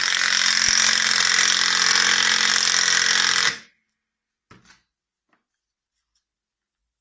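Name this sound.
impact driver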